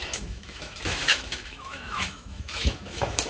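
Banana leaves rustling and scuffing as they are carried and handled, in scattered short rustles, with a short chirp about one and a half seconds in.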